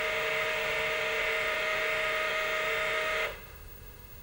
blood pressure meter for long term ECG
the city, the country & me: march 17, 2011
Berlin, Germany, March 2011